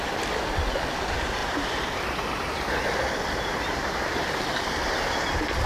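Water lapping around an inflatable float tube, with wind buffeting the microphone in low rumbling gusts about half a second in and again near the end.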